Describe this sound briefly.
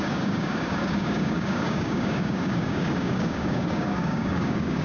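Light single-engine airplane's piston engine and propeller running steadily at low power, heard from inside the cabin as the plane rolls along a dirt airstrip after landing.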